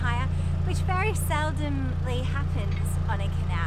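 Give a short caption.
A narrowboat's engine runs steadily with a low hum under a woman talking.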